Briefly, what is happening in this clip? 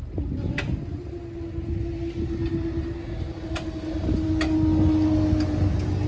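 A train approaching on the line, a low rumble growing louder.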